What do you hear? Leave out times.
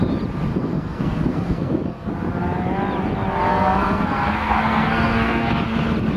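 Peugeot 106 XSi's four-cylinder engine being driven hard, its revs rising and dropping again and again as the car accelerates and slows between cones.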